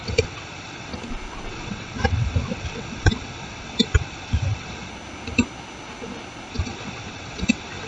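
Computer mouse buttons clicking, a few irregularly spaced single clicks, as menu items and buttons are picked in Blender.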